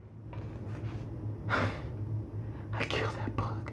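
A man's soft breathy whispers and exhalations close to the microphone, three or four short puffs, over a faint steady low hum.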